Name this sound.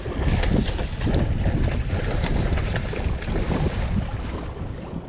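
wind and water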